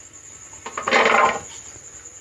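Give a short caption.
Plastic blender jar being handled on a kitchen counter.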